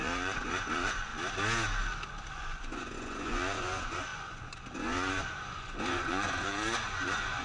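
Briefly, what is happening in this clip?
Two-stroke single-cylinder engine of a 2014 KTM 250 XC-W enduro bike, revving up and falling back over and over as it is ridden hard along the trail.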